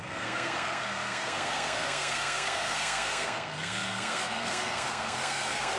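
Diesel monster truck engine at full throttle as the truck launches and accelerates down the drag strip. It is loud, and its note rises and drops back several times.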